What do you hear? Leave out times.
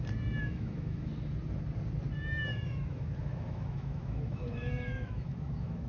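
A wet, soapy cat meowing in protest at being bathed.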